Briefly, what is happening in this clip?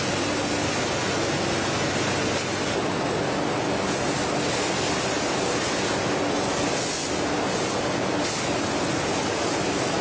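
Veneer splicer machine running.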